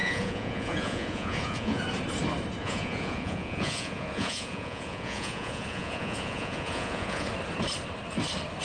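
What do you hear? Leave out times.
Intermodal container freight train's flat wagons rolling past at a steady pace, wheels clacking irregularly over rail joints.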